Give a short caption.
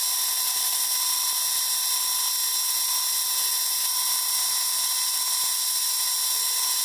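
Bench drill press spinning a polishing pad, with a steady, unbroken high-pitched whine that holds several fixed tones, while a stone is held against the pad to polish it.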